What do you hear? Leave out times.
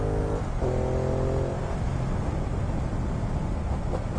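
2016 Ducati Multistrada 1200's 1198 cc Testastretta L-twin accelerating hard under the rider.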